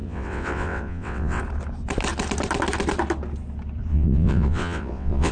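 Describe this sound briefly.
Dye M2 paintball marker, running on compressed air, firing rapid strings of shots in three bursts.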